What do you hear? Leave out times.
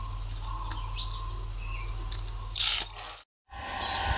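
Paper rustling and pencil scratching as a paper cut-out is handled and drawn on, over a steady low hum.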